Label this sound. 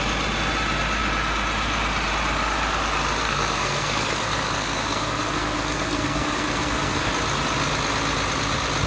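tractor engine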